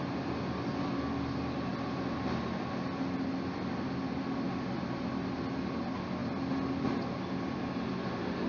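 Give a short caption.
Tatra T3 tram running, heard inside the passenger car: a steady hum and whine from the traction motors and gears over the rumble and rattle of the car on the rails.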